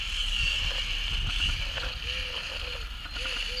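LEGO Technic XL motor and its gear train driving a trial-truck model up a rough slope, giving a steady high-pitched whine that fades in the second half.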